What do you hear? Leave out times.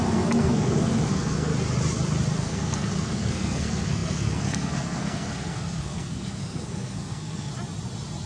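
A steady low engine-like rumble with a background of distant voices and outdoor noise.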